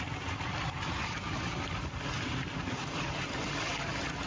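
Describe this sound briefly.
Bore well drilling rig's engine running steadily.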